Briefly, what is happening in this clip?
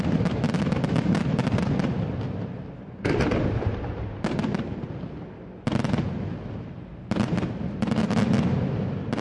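Aerial fireworks display.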